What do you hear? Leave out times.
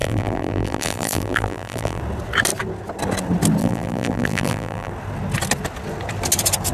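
Metal hand tools, spanners and sockets, clinking and knocking as they are handled and set down on a workbench. Scattered light clicks.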